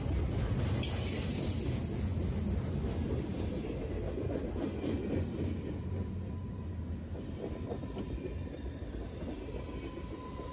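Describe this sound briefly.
CSX diesel freight locomotive passing close by.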